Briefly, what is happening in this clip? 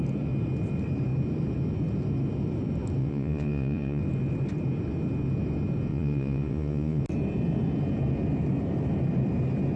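Steady in-flight cabin noise of a Boeing 787 Dreamliner, heard from inside the cabin.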